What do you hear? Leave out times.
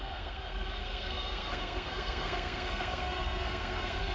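Several Freightliner Class 66 diesel locomotives, with two-stroke V12 engines, running coupled together along the line, a low engine rumble with steady tones growing louder as they approach.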